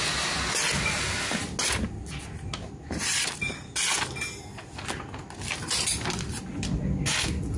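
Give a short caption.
Freshly sharpened hand-forged knife slicing through strips of paper as a sharpness test: about a dozen short swishes at uneven intervals.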